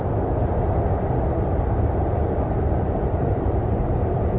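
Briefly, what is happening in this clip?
Wind buffeting the microphone: a steady low rumbling noise.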